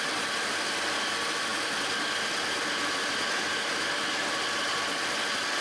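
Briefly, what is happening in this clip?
John Deere 270 disc mower running in standing grass hay behind a John Deere 5320 diesel tractor under load: a steady mechanical whine and clatter from the spinning discs and their gears over the engine.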